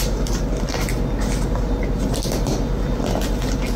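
Cat biting and chewing at a braided challah through its plastic bag: faint, irregular crinkles and crackles of the plastic, the loudest about two and a half seconds in.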